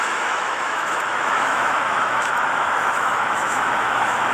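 A steady outdoor hiss of street noise, with no clear single event.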